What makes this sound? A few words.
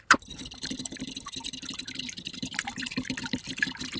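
egg beating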